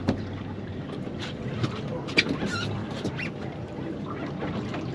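Boat's engine idling steadily, with scattered short clicks and a few brief chirps over it.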